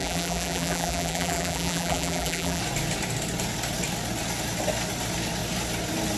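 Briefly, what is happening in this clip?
Steady city street traffic noise with car engines running, heard while riding along on a bicycle.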